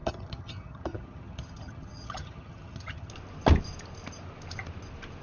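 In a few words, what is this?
car door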